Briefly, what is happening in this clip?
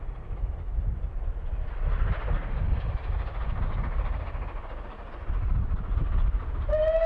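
Bulleid West Country class Pacific steam locomotive working a train under steam, its exhaust beating in a loud low rumble.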